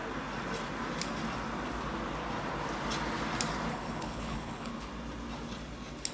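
Knitting needles clicking faintly as stitches are knit, with three sharper clicks spread through, over faint room noise.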